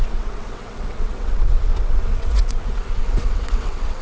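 Honeybees buzzing in a steady hum around an opened hive, over a low rumble. A few short wooden clicks come a little past halfway as a brood frame is set back down into the hive box.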